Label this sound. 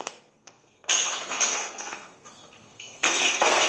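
yut sticks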